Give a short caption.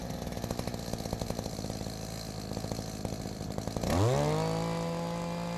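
Robin NB2510H two-stroke brush cutter engine.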